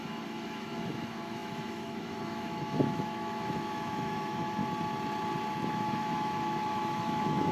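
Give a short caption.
Single-drum smooth-drum roller compacting a dirt road, its diesel engine running steadily with a steady whine, growing louder as the machine comes closer. A few short knocks sound along the way.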